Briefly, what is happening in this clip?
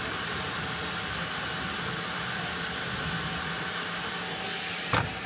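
Bambu Lab H2D 3D printer running a print job.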